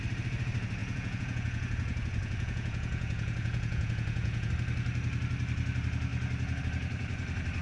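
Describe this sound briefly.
Honda CX500's water-cooled V-twin idling steadily.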